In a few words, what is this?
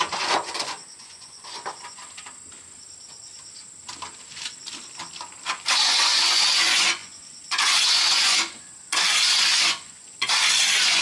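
engine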